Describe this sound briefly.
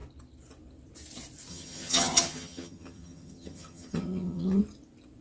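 A person chewing and crunching a crispy fried hash brown stick with small wet clicks of the mouth.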